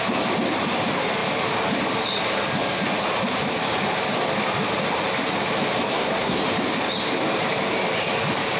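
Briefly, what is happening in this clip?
Steady sound of running water from an aviary stream or pool.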